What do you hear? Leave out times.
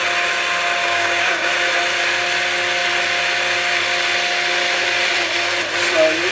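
Handheld immersion (stick) blender running in a saucepan, puréeing hot pea and courgette soup.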